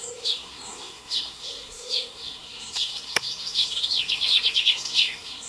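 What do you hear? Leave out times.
Songbirds singing.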